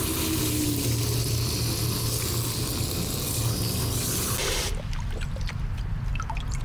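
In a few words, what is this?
garden hose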